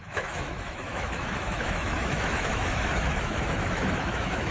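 A multi-storey concrete building collapsing: a long rumble of falling concrete and rubble that builds over the first couple of seconds and holds. A single sharp knock comes just before it.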